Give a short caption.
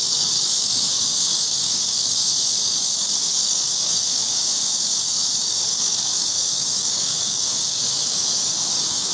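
Chorus of cicadas in the trees.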